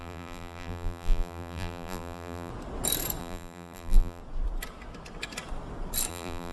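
Hand socket ratchet clicking as the 19 mm stay bolt nuts on a Grundfos CR pump are loosened, with scattered ticks and metal clinks of the tool on the nuts and two louder runs of clicking, about three seconds in and about six seconds in.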